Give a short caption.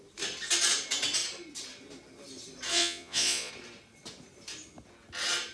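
Footsteps of a person walking on a Genium X3 prosthetic leg between parallel bars: shoes scuffing on a wooden floor, with light clicks. There are a few separate scuffing bursts.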